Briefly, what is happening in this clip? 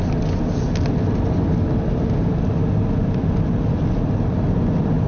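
Car driving along.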